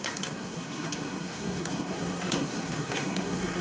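Light scattered clicks of the bobbin being handled and fitted into a Singer Fashion Mate 360 sewing machine, the sharpest about two and a half seconds in, over a steady low hum.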